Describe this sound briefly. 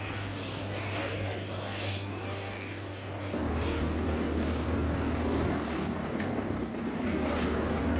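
Propeller aircraft engine running, a World War I-era aeroplane.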